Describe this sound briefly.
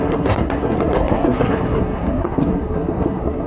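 Many fireworks and firecrackers going off at once: a steady rumble of distant bangs with frequent sharper cracks.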